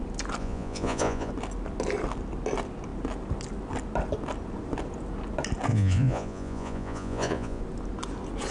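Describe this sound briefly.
Close-up eating of a spicy Thai papaya salad tray with seafood: steady chewing with many small crunches and wet clicks of the mouth.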